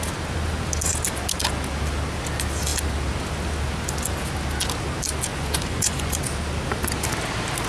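Shell of hard-boiled eggs cracking and being picked off by fingers: a scattering of small, sharp crackles and ticks, several close together about a second in and more spread out after.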